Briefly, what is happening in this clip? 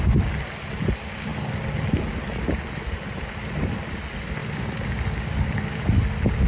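Wind buffeting the microphone in uneven gusts.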